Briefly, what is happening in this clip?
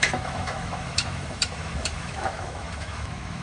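Diesel engine of heavy earthmoving machinery working.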